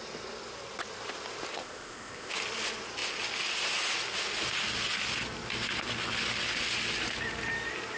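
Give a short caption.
Honey bees buzzing in a steady hum over an open hive.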